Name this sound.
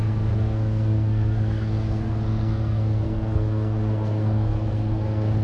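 boat engine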